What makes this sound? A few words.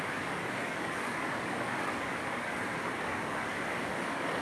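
background noise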